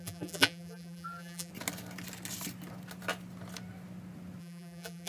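Diagonal side cutters snipping and stripping insulated wire in sharp clicks, the loudest about half a second in and a quick cluster near the end, over a steady low hum.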